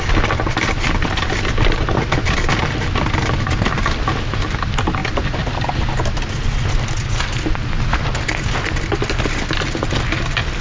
extantions, Lovrenška jezera, Slovenia - two branches
a walk with expanded arms - two branches, downwards on a rocky pathway through forest